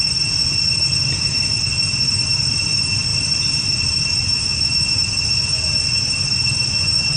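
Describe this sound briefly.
Insects droning outdoors: a steady high-pitched whine that holds one pitch throughout, over a low rumble.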